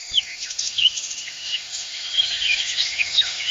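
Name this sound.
birds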